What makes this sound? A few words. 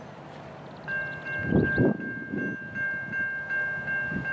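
crossing bell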